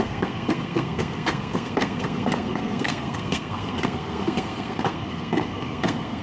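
Footsteps of people stepping in low stances on a paved path: a run of short, sharp taps, irregular and roughly two a second, over a steady faint hum.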